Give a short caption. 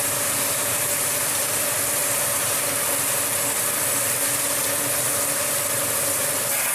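Rotary bottle rinsing machine running.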